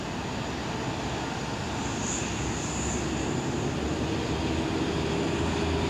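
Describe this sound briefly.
Lufthansa Airbus A380's four Rolls-Royce Trent 900 turbofans running at low power as the jet rolls slowly on the runway.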